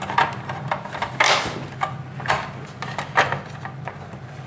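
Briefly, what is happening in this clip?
Plastic housing parts of a Dyson DC37 vacuum cleaner being handled and pressed together by hand: scattered light clicks and knocks.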